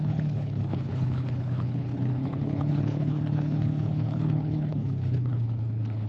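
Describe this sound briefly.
Side-by-side UTV engine running as it drives a wet dirt trail, its pitch falling and rising with the throttle.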